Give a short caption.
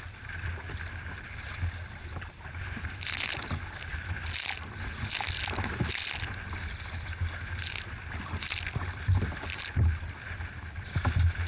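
Choppy waves slapping and splashing against a kayak's bow.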